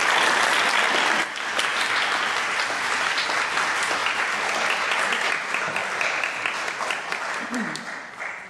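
Congregation applauding, a dense patter of many hands clapping that gradually dies away over the last couple of seconds.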